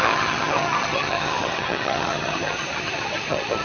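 Steady murmur of many people talking at once, with no single voice standing out.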